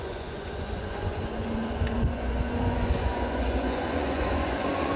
Soundscapes > Urban
A tram passing the recorder in a roundabout. The sound of the tram accelerating can be heard. Recorded on a Samsung Galaxy A54 5G. The recording was made during a windy and rainy afternoon in Tampere.